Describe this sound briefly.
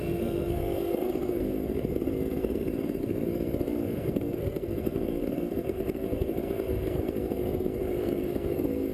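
Dirt bike engine running while the bike is ridden along a trail, its pitch rising and falling with the throttle.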